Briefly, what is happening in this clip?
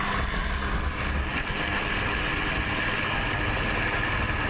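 Helicopter hovering low overhead: steady rotor and turbine noise mixed with rotor wash buffeting the microphone.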